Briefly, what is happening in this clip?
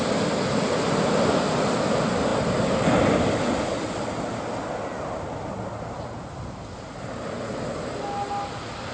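Sea waves breaking and washing onto the beach, a steady hiss that swells and fades with each wave.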